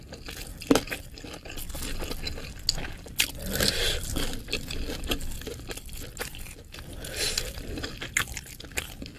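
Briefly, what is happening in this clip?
Close-miked eating: irregular wet chewing and crunching of fried fish and spicy side dishes, with occasional scrapes and a few louder crunches.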